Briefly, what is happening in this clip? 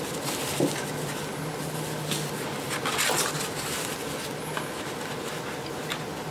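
Pieces of cardstock being handled, shuffled and slid on a cloth-covered table, giving faint scattered rustles and scrapes over a steady low hum.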